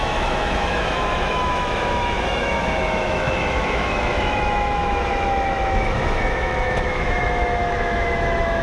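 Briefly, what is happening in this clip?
General Electric J79 turbojet of a jet-powered semi truck winding down after a run.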